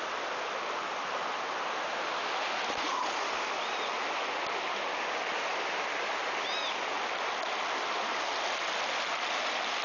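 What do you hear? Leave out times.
Shallow river running over stones and cobbles in a steady, even rush of water.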